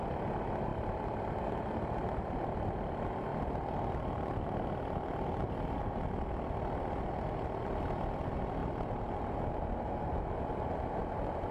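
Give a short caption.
Go-kart engine running hard at high revs over a heavy low rumble.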